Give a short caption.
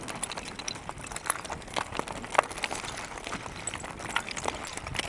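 Unicycle tyre rolling over a loose stony track on a downhill, crunching gravel with many irregular sharp clicks and rattles of stones.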